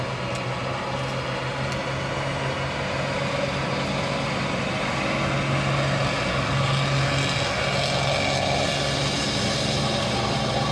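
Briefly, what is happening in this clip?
A narrow-gauge steam train double-headed by two steam tank locomotives, working steadily. The sound fades gradually as the train draws away.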